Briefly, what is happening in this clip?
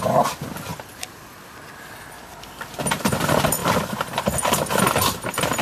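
Dogs scrambling and playing inside a fabric play tunnel. Their paws scuff and the tunnel material rustles in quick, irregular bursts, with a few short dog noises.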